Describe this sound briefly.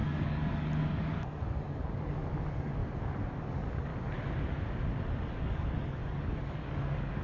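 Off-road 4x4 engine running steadily while driving, with tyre and road noise.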